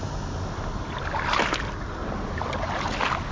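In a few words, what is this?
fish splash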